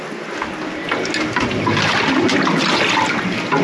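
Small water sounds against a boat's hull: gentle lapping and trickling, with scattered small irregular ticks and clicks.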